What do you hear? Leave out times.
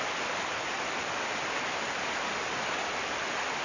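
Fast, shallow mountain stream rushing over rocks and boulders as white-water rapids, a steady, unbroken sound of water.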